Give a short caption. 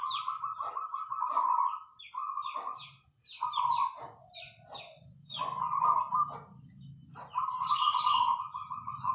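Zebra doves (perkutut) cooing: repeated runs of rolling, trilled coos, one after another, some drawn out longer than others.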